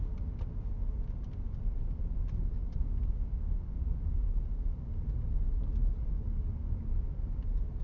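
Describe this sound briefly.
Cabin sound of a 2012 BMW 535i F10 on the move: its turbocharged straight-six and tyre and road noise as a steady low rumble.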